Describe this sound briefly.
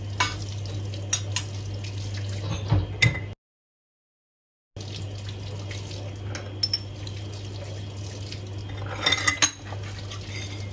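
Kitchen tap running into a sink while metal gas-stove burner caps are rinsed and scrubbed, with scattered clinks and knocks as they are handled against the basin, over a steady low hum.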